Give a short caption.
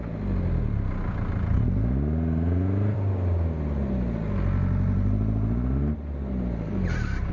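UAZ-469 off-roader's engine revving up and easing off again and again, about six surges, as the truck labours through deep mud.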